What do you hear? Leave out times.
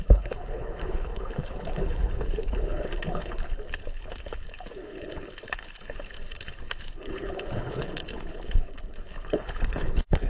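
Water sloshing and bubbling, heard underwater.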